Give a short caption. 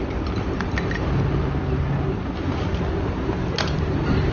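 Small hammer tapping and chipping lumps of black roasted multani mitti (Fuller's earth clay): clusters of quick, light knocks and cracks with short pauses between them. A steady low hum runs underneath.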